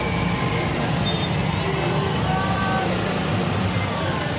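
Engines of a dense pack of motorcycles running together at crawling speed, a steady low rumble with no single rev or horn standing out.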